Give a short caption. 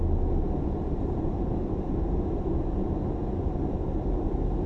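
Car engine running and road rumble heard from inside the cabin as the car drives slowly forward, steady and low throughout.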